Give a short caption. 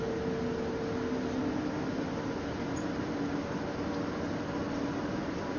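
Steady hum and rush of a jet airliner heard from inside the cabin, with two held tones.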